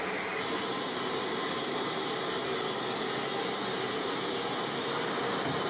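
Merchant Navy class steam locomotive 35006 hissing steam, a loud steady hiss with a faint low hum beneath. The highest part of the hiss drops away abruptly near the end.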